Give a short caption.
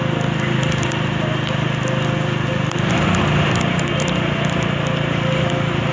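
Vehicle driving in heavy rain, heard from inside: steady engine and tyre noise on the wet road with a constant crackle of raindrops hitting the glass and body.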